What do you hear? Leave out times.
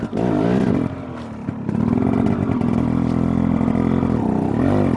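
Enduro dirt bike engine revving hard again and again, its pitch sweeping up and down as it is worked along a rough trail.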